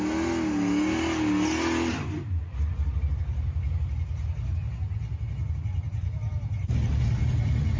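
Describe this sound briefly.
1979 Camaro doing a burnout.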